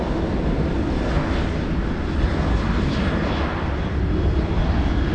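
Steady, loud jet-engine roar from a British Airways Airbus A380-841 and its four Rolls-Royce Trent 900 turbofans, heard as the aircraft arrives on the runway.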